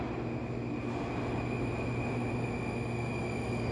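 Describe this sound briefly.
Metro train of the 81-725/726/727 'Baltiets' type pulling into the station and running along the platform, a loud steady rumble with a low hum.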